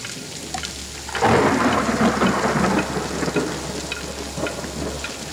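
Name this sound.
thunderstorm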